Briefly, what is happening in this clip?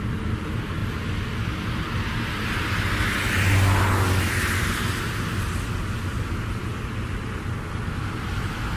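Road vehicle sounds.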